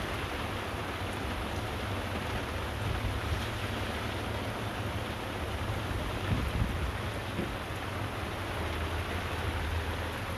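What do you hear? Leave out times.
Heavy rain pouring down steadily, a dense even hiss of rain on surfaces, with a few brief knocks.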